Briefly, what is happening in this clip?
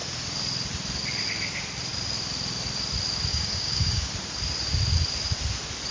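Insects chirring outdoors in a steady, high-pitched pulsing trill, over uneven low rumbling gusts of wind on the microphone.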